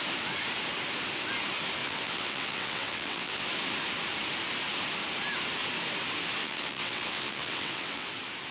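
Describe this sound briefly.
Fast, muddy floodwater rushing and churning in a steady, loud wash.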